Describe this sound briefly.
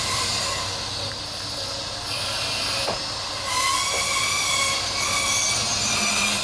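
Kanto Railway diesel railcar 2101 pulling into a station platform and coming to a stop.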